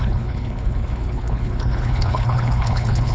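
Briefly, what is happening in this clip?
Water running steadily, with a low steady hum under it.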